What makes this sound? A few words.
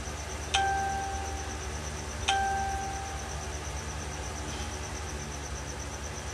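chime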